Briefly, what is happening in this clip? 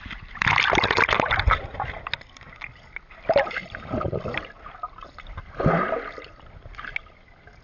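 Water sloshing, gurgling and splashing close to the microphone in irregular swells, with occasional sharp knocks.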